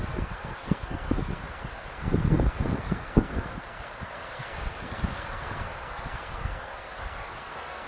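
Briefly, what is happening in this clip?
Wind buffeting a handheld camera's microphone.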